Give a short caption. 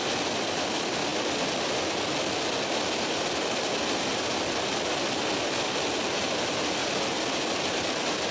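Skyranger microlight's engine and propeller running at steady cruise, heard from on board as an even, unchanging rushing drone.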